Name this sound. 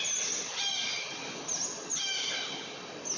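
bird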